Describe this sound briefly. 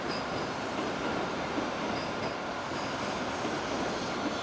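E7 series Shinkansen trainset running slowly into the depot: a steady rolling noise of wheels on rail, with a faint held squeal and short, high wheel squeaks that come again and again.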